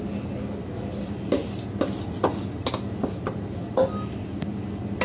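A run of light clicks and taps, irregularly spaced, with one sharper knock about three and a half seconds in and a quick cluster near the end: small kitchen containers being handled and set down around a stainless steel mixing bowl.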